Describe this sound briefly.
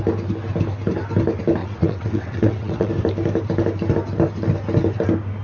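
A pencil rubbed rapidly back and forth against the opener tab of an aluminium drink can: faint, quick scraping and clicking strokes, over a steady low hum.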